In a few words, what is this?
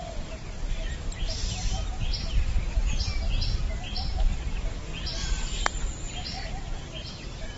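bird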